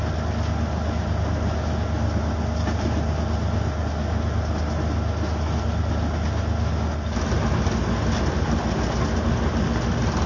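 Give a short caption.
Passenger train heard from inside the locomotive cab while running.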